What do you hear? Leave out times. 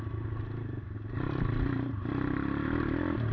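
Atomic 140cc pitbike's single-cylinder four-stroke engine revving up and dropping back again and again as the bike is ridden along a dirt track. Knocks and rattles come from the bike over the bumps.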